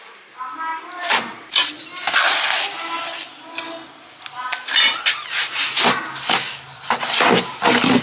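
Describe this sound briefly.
Irregular clinks, knocks and scrapes of sheet-metal parts being handled and worked, with a few sharper, louder clanks among many lighter taps.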